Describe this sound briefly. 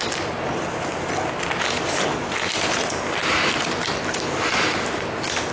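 A small brass gate valve being threaded by hand onto a 3/4 inch pipe nipple.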